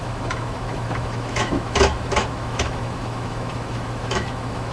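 Irregular small clicks and taps of a Phillips screwdriver working the spring-loaded mounting screws of a CPU cooler, about seven in all, the loudest about two seconds in, over a steady low hum.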